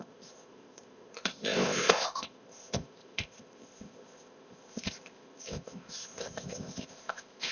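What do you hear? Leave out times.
Cardboard shipping box being opened by hand.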